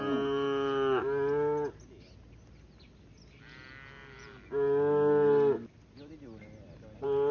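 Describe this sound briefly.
Cattle mooing.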